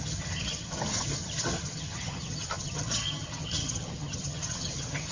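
A chick peeping a few times, short high cheeps, over rustling and light ticking of dry leaf litter.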